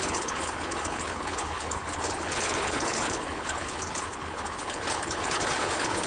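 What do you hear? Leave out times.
Small electric motor of a miniature model concrete mixer running steadily as it turns the drum.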